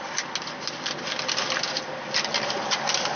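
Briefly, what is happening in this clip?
Irregular rustling and crisp clicks of small things being handled inside a car, in several short flurries over a steady low hum.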